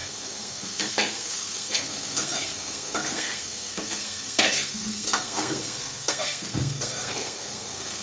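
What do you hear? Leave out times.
Noodles and vegetables sizzling in a hot frying pan as a spatula stirs and tosses them, with frequent short clicks and scrapes of the spatula against the pan.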